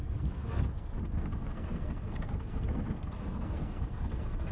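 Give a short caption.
Wind buffeting the microphone on an open boat, a steady low rumble over the noise of choppy river water, with a few faint clicks.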